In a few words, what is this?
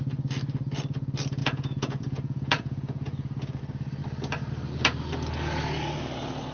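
ratchet wrench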